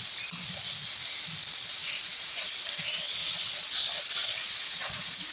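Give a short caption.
Battered fritters sizzling in hot oil in a wok.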